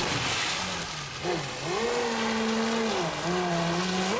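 The water-cooled brushless electric motor of a HydroPro Inception deep-vee RC racing boat, whining as it runs across the water. The whine falls as the throttle eases about a second in, holds, drops again past the three-second mark, then climbs sharply and gets louder near the end.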